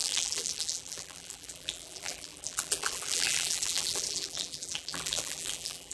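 Hot mustard oil sizzling in a metal kadhai as fried boiled eggs are lifted out with a steel spoon, the spoon clicking and scraping against the pan several times.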